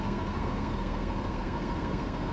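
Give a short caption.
Heavy truck's diesel engine running steadily.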